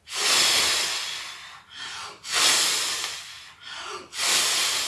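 A woman blowing hard through her mouth to imitate the wind: three long blows, each starting loud and fading away, with short breaths between them.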